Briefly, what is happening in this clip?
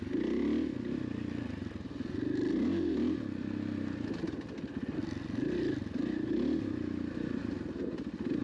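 Dirt bike engine running under way on a trail, its revs rising and falling again and again with the throttle.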